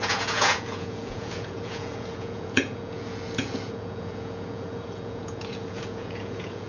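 A short rustle, then a fork clinking twice against a ceramic dinner plate as pasta is lifted off it, over a faint steady hum.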